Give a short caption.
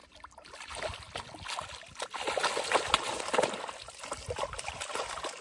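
Water sloshing, splashing and trickling as a caught carp is handled at the water's edge.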